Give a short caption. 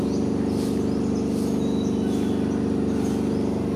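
A steady low motor hum, with short high bird chirps over it.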